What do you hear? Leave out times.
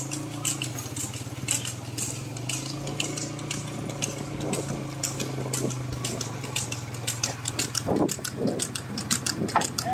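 Motorcycle engine running steadily at low speed, with a rapid clatter of clicks and rattles from the buffalo cart on a paved road.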